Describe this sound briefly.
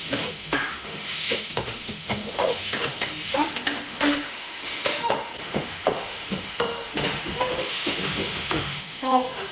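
Minced pork sizzling in a hot wok as it is stir-fried, with frequent sharp scrapes and taps of the spatula against the pan.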